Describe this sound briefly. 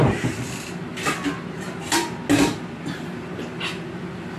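Kitchen clatter.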